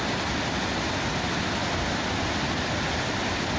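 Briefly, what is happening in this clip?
Waterfall: the steady rush of falling water, a constant full-range wash of noise with no change in level.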